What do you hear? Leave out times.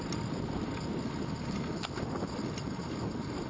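Wind buffeting the microphone of a handlebar-mounted GoPro Hero 2 on a moving bicycle, a steady low rumble mixed with road noise and jolts from the pavement.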